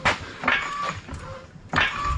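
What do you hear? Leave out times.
Handling noise at the truck.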